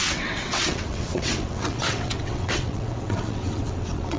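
Plastic slotted spoon scraping and scooping browned ground beef and sausage in an electric skillet: a series of soft scrapes and rustles that die away in the second half.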